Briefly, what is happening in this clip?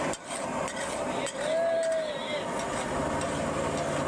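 Flat metal spatula scraping, pressing and knocking on a large flat griddle (tawa) as pav bhaji is mashed and spread, with sharp clanks now and then.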